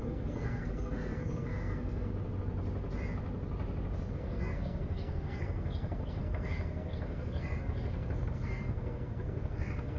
A small dock on the bank of Rupsa river in Khulna. It was a holiday. So the dock was not busy. There were one or two repairing works going on.